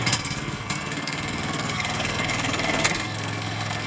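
Woodland HM122 portable sawmill's gasoline engine running as its throttle is brought up slowly, with the engine note shifting about three seconds in. Two sharp clicks come about a third of a second in and about three seconds in.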